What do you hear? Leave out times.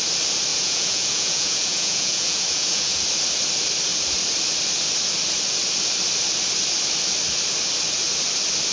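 Waterfall water rushing: a steady, even hiss weighted toward the high end.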